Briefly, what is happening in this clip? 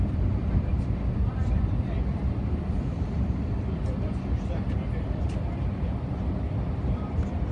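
Steady airliner cabin noise on descent: a constant low rumble of the jet engines and airflow past the fuselage, heard from a window seat inside the cabin.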